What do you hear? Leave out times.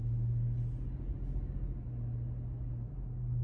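Toyota 4Runner TRD Pro's 4.0-litre V6 through its TRD exhaust, heard inside the cabin while driving on barely any throttle: a low, steady exhaust drone that swells a few times as gas is fed in.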